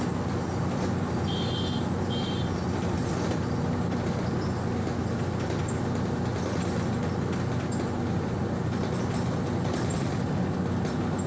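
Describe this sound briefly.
Steady engine drone and road rumble of a moving bus, heard from inside the cabin.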